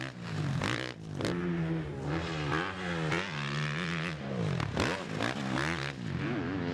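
Suzuki motocross bike's engine revving hard, the pitch climbing and dropping off again and again as the throttle opens and shuts through corners and jumps.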